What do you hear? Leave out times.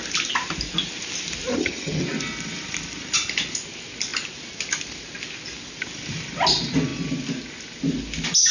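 Bathwater sloshing and splashing around a person's legs as they step and stand in a partly filled bathtub.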